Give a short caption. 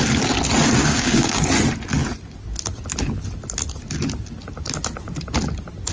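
Crumbled soap pieces and shavings crunching and crackling as hands squeeze, crumble and stir the pile.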